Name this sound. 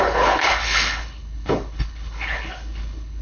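cardboard box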